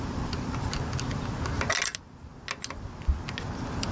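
Scattered light clicks over a low handling rumble, with a louder brief scrape about two seconds in, followed by a short drop to near silence.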